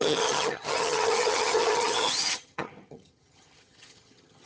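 Cordless drill boring a hole through the wooden floor plate of a wall, running at a steady whine for about two and a half seconds and then stopping. Faint handling sounds follow.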